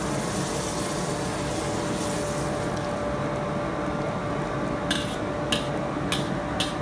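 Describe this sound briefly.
Steady roar of a commercial Chinese wok range.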